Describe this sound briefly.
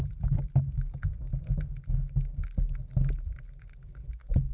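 Underwater sound picked up through a submerged camera housing: an uneven, muffled low rumble of water moving against the housing, with many sharp clicks and pops scattered throughout.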